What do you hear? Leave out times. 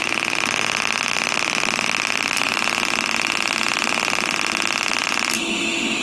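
TIG welding arc buzzing steadily while a filler rod is fed into a tube joint on a hand-truck frame.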